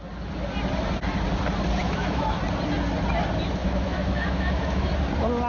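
City street ambience: a steady low traffic rumble with scattered voices of passers-by. Near the end a woman starts speaking close by.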